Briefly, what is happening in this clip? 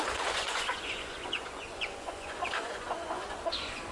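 Domestic hens clucking quietly.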